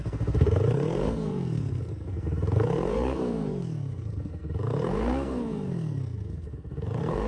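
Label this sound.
motorcycle engine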